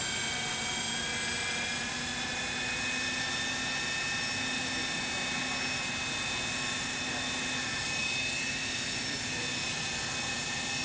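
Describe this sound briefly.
Small autonomous helicopter hovering.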